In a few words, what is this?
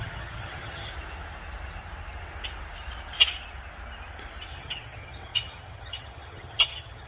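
songbird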